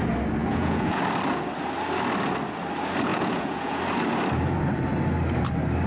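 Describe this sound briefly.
Mus-Max wood chipper running at working speed: steady engine drone and chipping noise.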